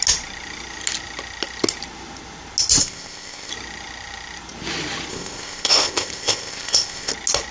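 Needle-nose pliers clicking and snapping small pieces of support material off a 3D-printed plastic figure: scattered sharp clicks and cracks at irregular intervals.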